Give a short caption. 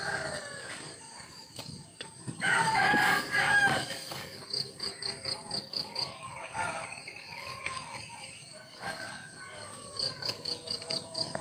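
A rooster crowing.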